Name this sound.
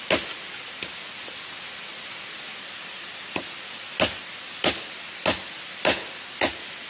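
wood chopping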